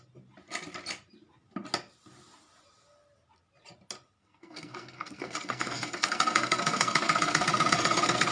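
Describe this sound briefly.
Sewing machine stitching down a pleat in the fabric: a few short clicks and rustles of handling.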